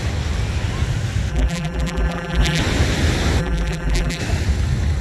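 Sea waves washing onto a beach, the surf swelling about halfway through, with wind buffeting the microphone in a fluctuating low rumble.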